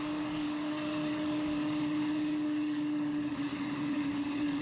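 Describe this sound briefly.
Twin-turboprop Mitsubishi MU-2's Garrett TPE331 engines running as it taxis: a steady high drone that sinks slightly in pitch.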